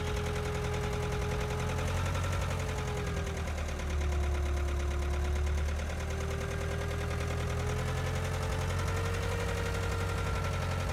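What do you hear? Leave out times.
Ford 5000 Super Major's diesel engine cold-starting at −10 °C on glow plugs alone, without pre-heat.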